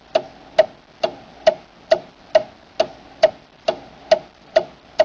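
A clock ticking steadily, about fifteen evenly spaced ticks at a little over two a second.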